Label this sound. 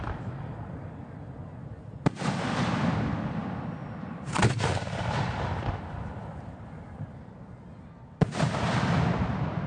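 fireworks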